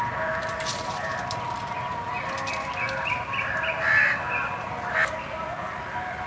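Birds calling in the background, with a cluster of short calls about two and a half to three and a half seconds in.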